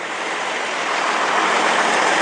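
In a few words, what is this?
bus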